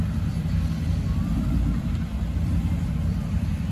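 Dodge Charger widebody's V8 running at low revs as the car rolls slowly past, a deep, steady exhaust note.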